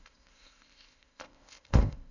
Sound effects > Vehicles
Car Doors Opening and Unlocking
Just opening and closing the doors on a car, as well as locking and unlocking it. Recorded with a 1st Generation DJI Mic and Processed with ocenAudio
door, shut, lock